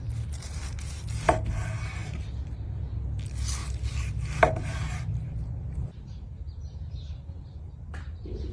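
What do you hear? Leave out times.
Knife cutting grilled strip steak on a wooden cutting board: soft scraping and clicking with a few sharp knocks against the board, over a low steady hum.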